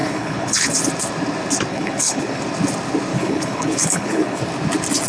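Portuguese water dog puppies scuffling and playing on disposable puppy pads: irregular short rustles and scratches of paws on the pads, the loudest about half a second in.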